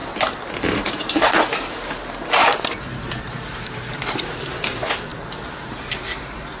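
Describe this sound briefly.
Scattered small clicks, taps and knocks of hands working screws and panels on a camcorder's plastic body.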